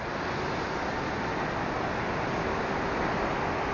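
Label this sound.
wind and waves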